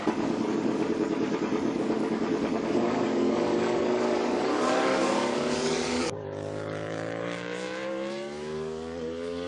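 MotoGP racing motorcycle engine at high revs, its pitch climbing as the bike accelerates. About six seconds in the sound cuts abruptly to another stretch of a bike pulling hard, its note rising steadily.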